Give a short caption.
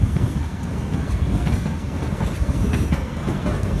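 Commuter train running past on the track beside the walker, a loud steady low rumble.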